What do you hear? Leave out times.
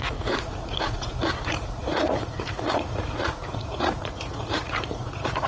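A person chewing a mouthful of blanched sea kale leaf with chili paste.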